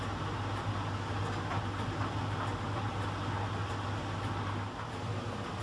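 Miele Professional PT 7186 XL commercial tumble dryer running its cool-down with the heater off: the drum turns a load of cloth rags while the blower runs, giving a steady hum and airy whoosh with faint taps of tumbling cloth.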